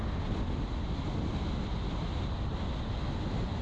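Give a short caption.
Steady rumble of road and wind noise from a car driving, swelling briefly a few times.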